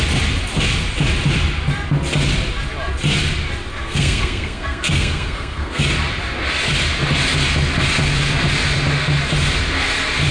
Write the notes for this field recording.
Temple festival parade, A variety of traditional performances, Binaural recordings, Zoom H6+ Soundman OKM II